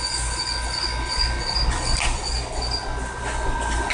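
Outdoor background sound with a steady low rumble, a faint high pulsing chirr, and a single sharp click about two seconds in.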